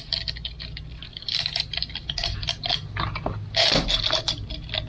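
Irregular clicking and light rattling as a clear plastic tube is opened and thin antennas slide out of it, with a sharper knock about four seconds in.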